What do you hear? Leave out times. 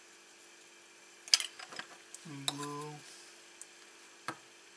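Small metal tools clicking and clinking against a small metal tin and the bench at scattered intervals, a dozen or so light taps and scrapes during careful hand soldering work. A faint steady hum sits underneath.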